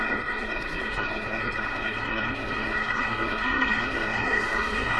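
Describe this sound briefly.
A train at the station gives a steady whine of several high tones over its running noise.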